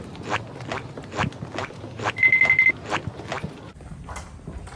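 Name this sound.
footsteps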